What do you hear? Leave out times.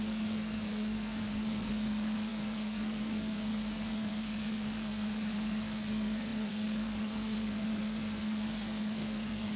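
A steady, loud hiss with a constant low hum under it, unchanging throughout.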